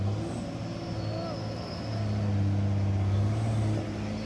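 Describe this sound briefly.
Diesel engine of a heavily loaded Hino 260 JD six-wheel dump truck running hard as it climbs through mud.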